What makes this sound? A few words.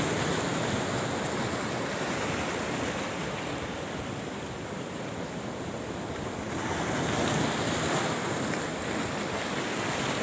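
surf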